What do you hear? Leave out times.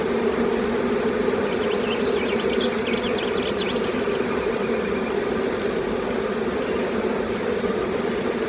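Honeybees humming around an opened hive: a faint, steady low drone that holds one pitch throughout.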